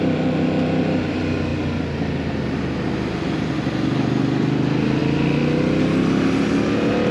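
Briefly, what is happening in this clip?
2022 Yamaha MT-07's 689 cc parallel-twin engine through a full Akrapovič exhaust, heard from the rider's seat while riding.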